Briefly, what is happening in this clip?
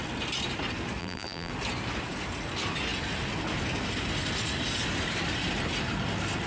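Empty timber stake wagons rolling past close by, their wheels clattering over the rail joints.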